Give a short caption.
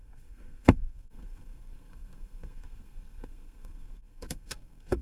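Sharp single clicks from a Geely Binyue COOL's cabin fittings being worked by hand.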